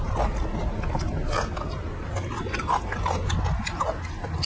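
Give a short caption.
Close-up eating sounds: wet chewing and lip smacks, with fingers squishing rice and chicken curry against a steel plate.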